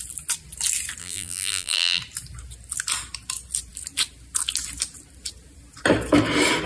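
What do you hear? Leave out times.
Sharp crackles and clicks of slime ingredients and containers being handled for mixing into slime.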